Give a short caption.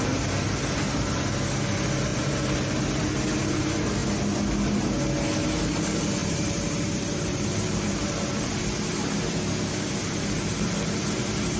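Industrial shredder running: a steady mechanical drone of the motor and cutting rotor with a low hum, and no sharp impacts.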